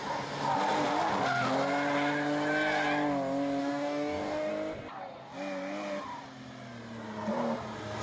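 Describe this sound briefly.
BMW E30 hillclimb race car's engine revving hard through corners, its pitch climbing and dropping with throttle and gear changes, with tyres squealing as the car slides. The engine note breaks off abruptly several times where separate passes are cut together.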